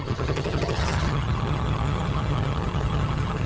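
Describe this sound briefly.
2000 Ford F-550 Super Duty truck engine idling steadily, heard close up in the open engine bay.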